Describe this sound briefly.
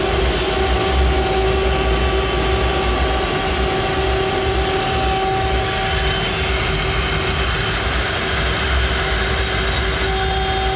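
CNC router spindle milling a wooden board, with suction from the dust extraction hose at the cutter: a loud, steady machine noise with a steady tone on top. A higher tone drops out for stretches and comes back.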